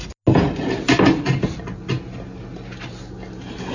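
Several light knocks and clunks from a wooden cutting board being handled and set against metal bar clamps, mostly in the first two seconds, over a faint steady hum.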